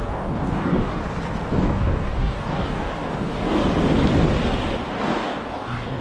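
Wind buffeting the microphone at riding speed, over the hiss and scrape of a snowboard sliding across packed snow, rising and falling in swells.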